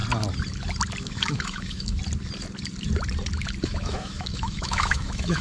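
Shallow muddy water splashing and sloshing in many small, irregular splashes as fish thrash in it and hands grope through it.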